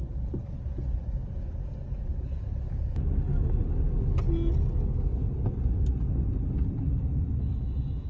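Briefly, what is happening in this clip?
Steady low rumble of a car driving, heard from inside the cabin.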